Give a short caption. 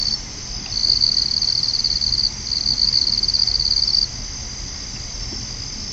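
Night insects trilling.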